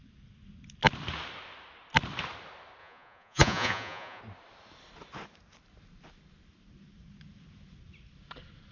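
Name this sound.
revolver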